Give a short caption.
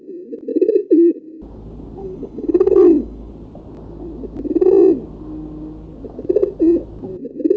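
Dove cooing.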